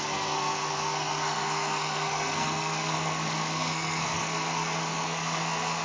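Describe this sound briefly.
Ignition test rig spinning a Kawasaki KH400 pickup back plate at high speed, near 10,000 RPM.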